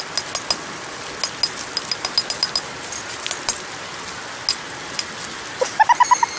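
Sharp, irregular clicks and ticks, then near the end a quick run of about five short, high-pitched calls from a cat reaching up for the offered food, which are the loudest sound here.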